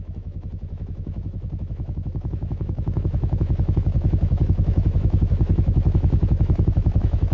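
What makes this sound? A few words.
helicopter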